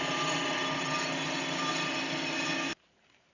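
Storm Vulcan Blockmaster 85B surfacing machine running a light finishing cut across a Willys F134 cylinder head, a steady machine drone with several steady tones. It cuts off suddenly about two and a half seconds in.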